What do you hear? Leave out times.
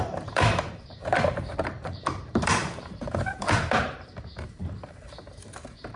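Scattered clicks and knocks of a screwdriver and a plastic side cover being worked onto a MotorGuide trolling motor's plastic head housing.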